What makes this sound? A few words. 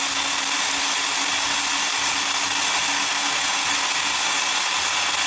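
mixer grinder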